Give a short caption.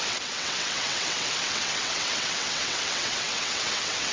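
Steady static hiss from an SDR receiver in AM mode, tuned to an empty aircraft-band air traffic control channel between transmissions.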